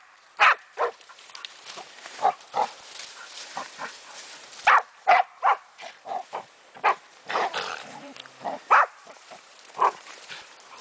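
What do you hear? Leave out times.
German Wachtelhund (German spaniel) barking over and over at a raccoon dog holed up under spruce branches.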